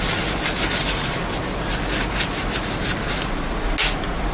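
Paper tissue rubbing in quick repeated strokes, wiping thermal paste off a CPU and its cooler. A single sharp click follows about four seconds in.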